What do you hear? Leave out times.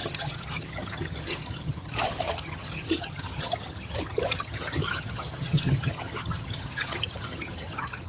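Shallow seawater trickling and splashing lightly in irregular small bursts.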